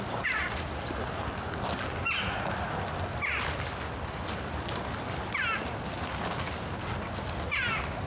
Knossos Ruins, Crete - crows
crows and other birds chatting in the trees, visitors approaching